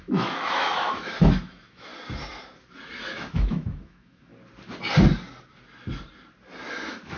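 A man breathing hard with loud, rasping exhales while doing burpees. Between the breaths come dull thuds of his feet and body landing on the floor, roughly every one to two seconds.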